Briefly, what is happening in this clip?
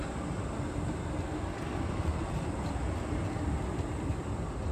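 Škoda 15T low-floor trams running past on curving street track: steady rolling rumble and motor hum.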